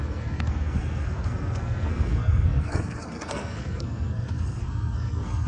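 Boat motor running with a steady low rumble, under wind and water noise.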